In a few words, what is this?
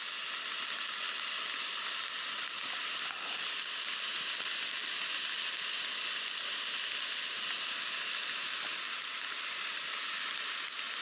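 rushing water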